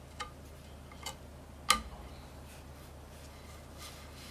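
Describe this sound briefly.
Metal clinks and taps from a mechanical keyboard's aluminum switch plate, loaded with switches, being handled and set down into its metal case.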